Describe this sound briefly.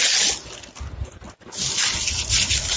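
Metallic foil wrapping crinkling and rustling as hands peel it off layer by layer, in a series of bursts with short pauses between them.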